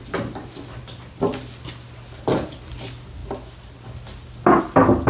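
A stuck plastic cap on a metal can of boiled linseed oil being twisted and worked loose by hand: scattered faint clicks and knocks, then three sharp clicks in quick succession near the end.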